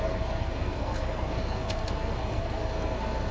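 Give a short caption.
Farm tractor engine running steadily as it tows a land roller across a pasture, a deep rumble with a steady hum, and a few faint clicks.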